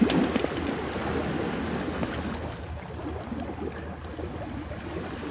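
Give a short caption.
Small waves lapping against a rocky shoreline.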